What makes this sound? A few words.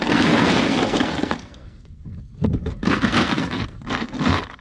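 ice cubes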